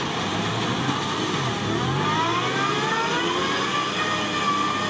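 Engine of a lifted off-road 4x4 revving hard as it powers through a mud pit, its pitch climbing from about two seconds in and holding high near the end.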